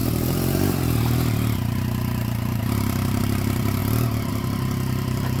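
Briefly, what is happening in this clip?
600cc sport motorcycle engine running at low revs as the bike is clutched slowly up a loading ramp.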